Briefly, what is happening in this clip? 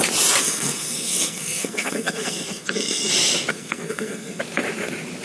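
Handwriting: a pencil scratching in quick strokes, with many short sharp taps and clicks as it hits and lifts off the writing surface.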